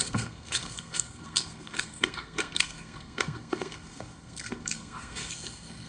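Close-up mouth sounds of a person chewing and biting glazed chicken wings: irregular sharp clicks and smacks, several a second, the loudest about a third of half a second in.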